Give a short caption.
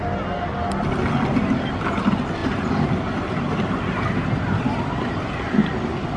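Motor of a small tour boat running steadily as it passes, with a murmur of distant voices in the background.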